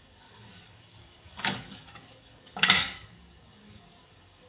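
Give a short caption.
Wide round metal pan clanking against a hard work table: four knocks, each with a short ring. Two loud ones come close together.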